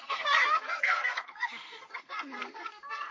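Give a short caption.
People laughing.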